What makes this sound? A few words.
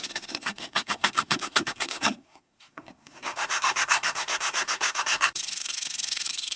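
saw and file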